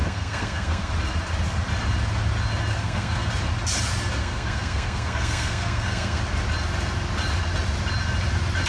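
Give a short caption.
Locomotive air horn on an approaching CSX coal train.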